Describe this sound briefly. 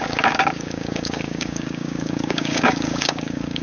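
Hands and bare feet working through wet, soupy mud: irregular squelches, splats and sloshes as the mud is groped and stirred.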